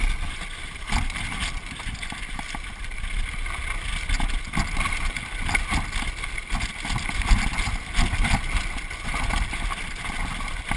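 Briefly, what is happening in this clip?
Mountain bike coasting downhill over a rough dirt trail: wind buffeting the microphone with a constant rumble, and frequent small clicks and rattles from the bike as it runs over bumps.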